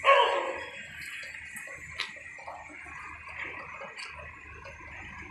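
A loud, brief clatter about a third of a second in, then scattered light clicks and ticks, one sharper click a little after two seconds, over a steady hiss: hand work during the assembly of a stainless steel chair.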